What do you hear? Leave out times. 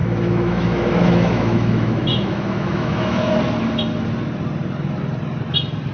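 A motor vehicle's engine running nearby, a steady low hum whose pitch shifts a little. A few light clicks, about four in all, come from the power plug and multimeter probes being handled.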